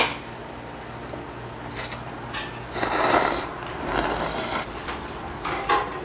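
Ramen noodles from a plate of rabokki being slurped up in two long, loud slurps, about two and a half and three and a half seconds in. A few light clicks of metal chopsticks come before and after.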